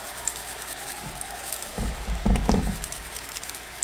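Spice shaker shaken over raw fish fillets, the seasoning granules pattering lightly onto the fish, with a few dull knocks about halfway through.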